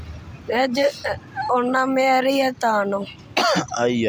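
Speech only: a voice talking in short phrases, with one vowel drawn out and held for about a second in the middle.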